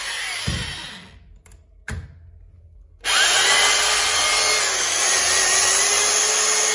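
Corded three-function rotary hammer drill running with no load. It is switched off about a second in and its motor whine falls away. After a gap with two clicks, it is switched back on about three seconds in, spins up, and runs steadily.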